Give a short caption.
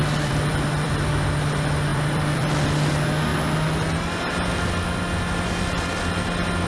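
Electric motor and propeller of a Finwing Sabre RC plane, heard from its onboard camera in flight: a steady low hum with a thin high whine over it and a constant rush of noise.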